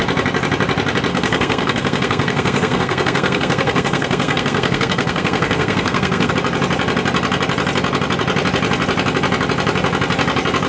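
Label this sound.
tractor engine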